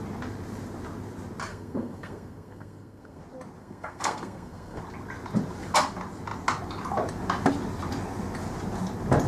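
Irregular light clicks and knocks over a low, steady room hum. They are sparse at first and come more often in the second half.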